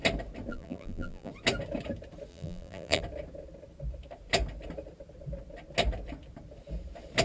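Jodel D112's engine turning over during a start attempt without catching: a steady low rumble with a sharp click about every second and a half. The start fails and is tried again.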